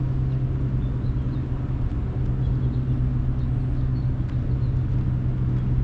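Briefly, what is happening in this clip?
A steady low mechanical hum with a few fainter overtones, its pitch wavering slightly, like a machine or engine running unseen.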